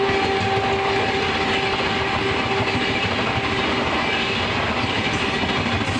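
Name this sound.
train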